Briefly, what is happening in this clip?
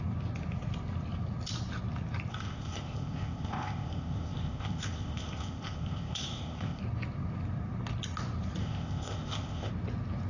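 A person chewing and biting roast duck close to the microphone: wet mouth sounds with scattered sharp clicks and crunches, over a steady low hum.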